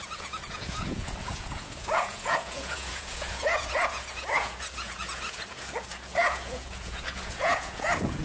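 Puppies yipping in play: short, high yips, about eight of them, several coming in quick pairs.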